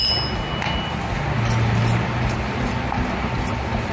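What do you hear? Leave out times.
About nine sharp metallic clinks at irregular intervals, some with a brief ring, as naan dough is rolled out with a steel rolling pin on a stone rolling board.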